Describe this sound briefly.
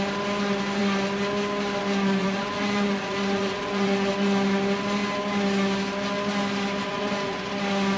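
John Deere 7750 self-propelled forage harvester running steadily under load while chopping hay, an even, loud mechanical drone with a strong steady pitch.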